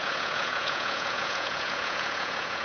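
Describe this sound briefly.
Iveco lorry's diesel engine running at low speed while the truck manoeuvres.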